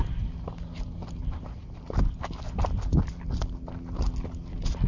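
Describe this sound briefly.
Footsteps on loose, sandy dirt.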